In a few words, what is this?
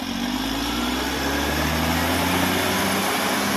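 bulldozer engine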